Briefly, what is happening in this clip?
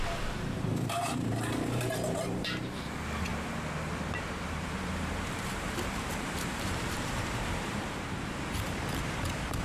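Street-food stall ambience: a steady background of traffic, voices and a low hum.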